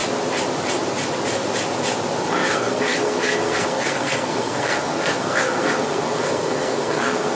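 Gillette Super Speed red-tip safety razor scraping through lathered stubble in quick short strokes, several a second. A faint, dry, rhythmic rasp of the blade cutting whiskers across the grain.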